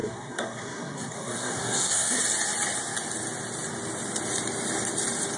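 Hot water ladled into a hot saucepan of toasted rice and vegetables, hissing as it hits the pan, loudest about two seconds in, over a steady background rush; a ladle clicks once near the start.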